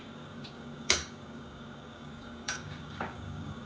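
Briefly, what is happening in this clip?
Metal spoon scraping and clinking against a stainless steel soup pot.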